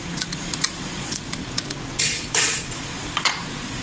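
Metal clicks and light clinks from a Newlong sewing machine head being handled, then two short scraping rasps just past the middle and a sharp double knock as the aluminium head is set down on a concrete floor. A steady low hum runs underneath.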